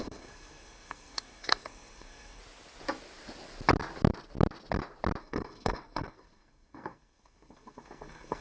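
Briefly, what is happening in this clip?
Mallet blows on a Honda 9.9 hp outboard's powerhead, knocking at the joint to split it from the midsection: a few scattered taps.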